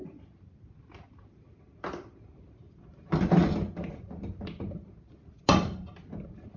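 A spatula stirring sticky melted marshmallow in a stainless steel saucepan on a coil stove: a few light clicks, then two louder scrapes and knocks of the pan, about three and a half and nearly six seconds in.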